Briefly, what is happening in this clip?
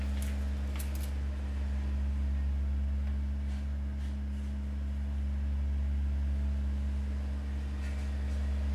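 Steady low electrical hum.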